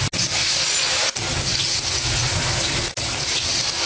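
Battered vegetable fritters frying in hot oil in a wok: a steady sizzling hiss, broken three times by brief silent gaps.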